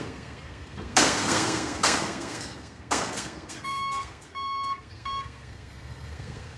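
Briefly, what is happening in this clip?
Natural-gas Peterbilt 320 front-loader garbage truck running.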